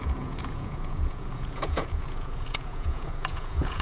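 Loud, distorted engine and road noise of a moving car as picked up by its dashcam microphone, with a low pulsing and a few sharp clicks in the middle.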